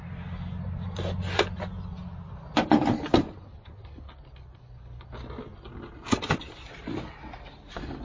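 A cardboard box being cut open and handled: a knife slitting the tape, then the box scraping and its flaps and lid being pulled open, heard as sharp rustles, scrapes and taps scattered through. A low steady hum runs underneath for the first three seconds or so, then fades.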